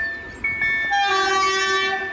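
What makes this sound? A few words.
crossing bell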